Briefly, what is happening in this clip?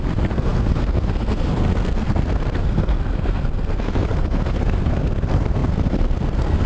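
Snowmobile under way, its engine running beneath loud, steady wind buffeting on the microphone.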